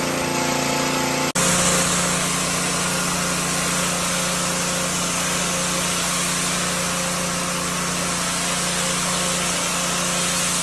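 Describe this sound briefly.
Pressure washer running: a steady engine hum under the hiss of the high-pressure spray. The sound changes abruptly a few times, as one take cuts to the next.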